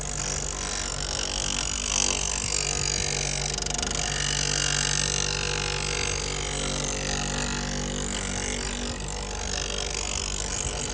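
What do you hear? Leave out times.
Bench grinder motor running with a steady hum while a steel blade is ground against its wheel, a continuous grinding hiss.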